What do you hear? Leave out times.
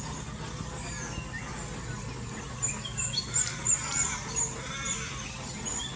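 Many short, high bird chirps and calls.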